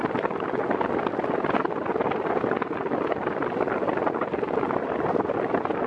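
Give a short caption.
Arno Xtreme Force Breeze VB40 40 cm electric fan running at its medium speed setting: a steady rush of air from the blades with a constant hum, the airflow buffeting the microphone in front of the grille.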